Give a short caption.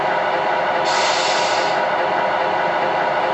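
Sound module of a radio-controlled Scania R620 truck model playing a steady diesel idle.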